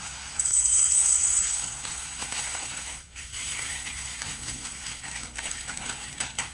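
Small plastic zip-lock bag crinkling and tiny resin diamond-painting drills rattling as they are handled and transferred into a clear storage container. Loudest for a second or so starting about half a second in, then quieter, irregular handling noise.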